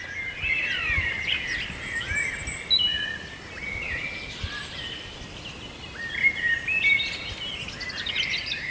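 Several songbirds singing together in woodland, a chorus of many overlapping short whistles and chirps, some gliding up or down in pitch.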